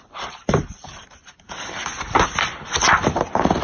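Paper page of a large hardcover picture book being handled and turned: a sharp tap under a second in, then a couple of seconds of rustling, sliding paper.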